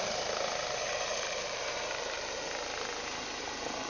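Rescue helicopter flying off just after lift-off: a steady turbine and rotor noise that slowly gets quieter.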